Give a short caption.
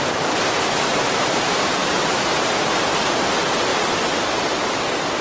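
Wind blowing through trees.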